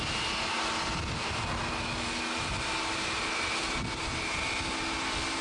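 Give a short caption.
Airbus A350-900's Rolls-Royce Trent XWB jet engines running at high power as the airliner rolls along the runway: a steady noise with a held droning tone. Gusty wind buffets the microphone underneath.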